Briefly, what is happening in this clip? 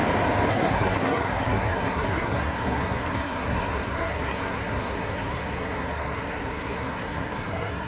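A pair of DB class 218 diesel-hydraulic locomotives running and drawing away.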